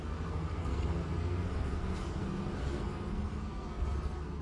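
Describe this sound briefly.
Lower deck of a Transbus Trident ALX400 double-decker bus under way.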